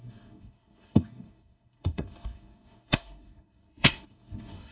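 Hands smacking at a mosquito: four sharp slaps about a second apart, the last the loudest, with faint rustling in between.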